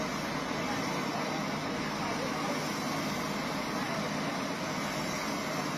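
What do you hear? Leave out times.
Heavy diesel engine running hard under load with a steady droning tone.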